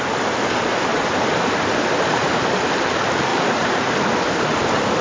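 Shallow, fast-flowing river rushing over rocks in steady white-water rapids.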